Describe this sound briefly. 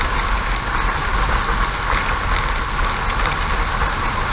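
Car driving slowly on a rough dirt road, heard from inside the cabin: a steady low rumble of engine and tyres with a few faint knocks.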